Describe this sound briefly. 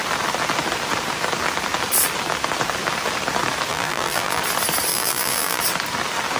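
Steady rain falling on the river and the surroundings: a dense hiss of countless small drops.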